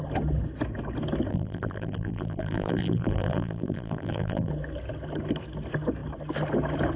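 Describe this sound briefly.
Water sloshing and slapping against the hull of a Hobie sailing kayak under way through chop, with many sharp splashes over a steady low rumble.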